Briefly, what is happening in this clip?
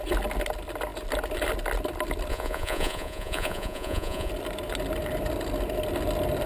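Bicycle ride picked up by a camera mounted on the bike.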